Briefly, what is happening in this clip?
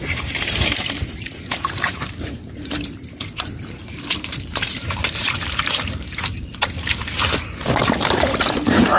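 Wet mud squelching and sloshing as hands grab catfish out of shallow mud, with irregular sharp slaps of wet fish and hands.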